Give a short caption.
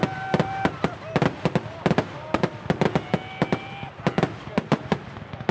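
Fireworks finale.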